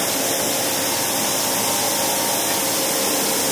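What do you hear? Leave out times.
Niigata HN-80C CNC horizontal machining center powered up and running: a steady machine hum made of several held tones under a hiss.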